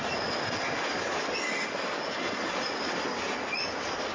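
Amtrak bilevel passenger cars rolling slowly past into a station stop, with a steady rumble of wheels on rail. Two short high squeals come from the train, one partway through and one near the end.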